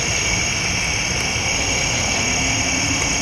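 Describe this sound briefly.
Steady chorus of night insects, a continuous high trill at two pitches.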